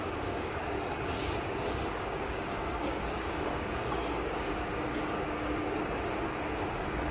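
WAP-4 electric locomotive pulling an express train slowly out of a station: a steady rumble from the locomotive and coaches, with a low steady hum that grows stronger near the end.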